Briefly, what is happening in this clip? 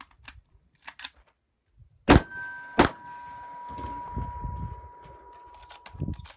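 Stoeger M3000 12-gauge semi-automatic shotgun fired.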